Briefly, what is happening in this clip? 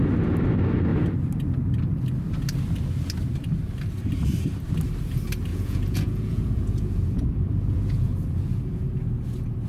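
Car driving.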